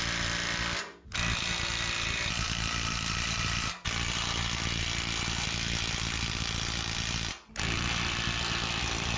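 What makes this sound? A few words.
impact wrench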